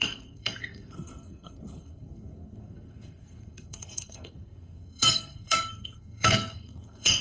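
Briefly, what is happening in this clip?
Metal spoon clinking against a ceramic plate while scooping up food.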